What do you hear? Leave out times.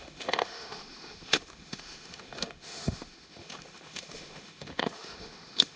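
A hiker's footsteps and trekking-pole tips striking a dirt trail.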